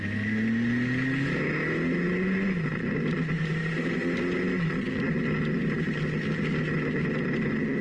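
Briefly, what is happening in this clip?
Motorcycle engine pulling away and accelerating up through the gears: after a slow roll, the engine note rises several times and drops back at each gear change, over a steady rush of wind and road noise.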